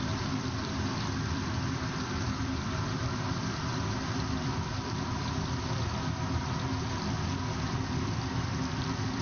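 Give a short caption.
Bacon strips and beef burger patties sizzling on a flat-top griddle: a steady, dense frying hiss over a low hum.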